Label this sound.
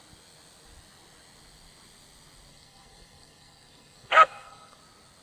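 dog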